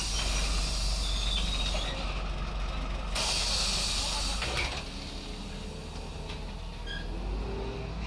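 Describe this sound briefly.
LAZ A183D1 city bus's diesel engine rumbling steadily under light rattles of the bus body.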